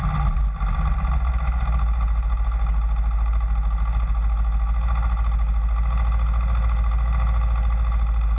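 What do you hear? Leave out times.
Kawasaki Ninja 250's parallel-twin engine running while riding.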